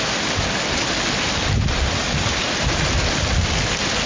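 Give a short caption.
Thin waterfall spraying down a rock face: a steady, rain-like hiss of falling water, with irregular low rumbles.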